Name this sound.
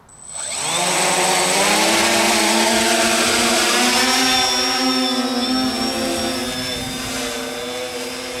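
drone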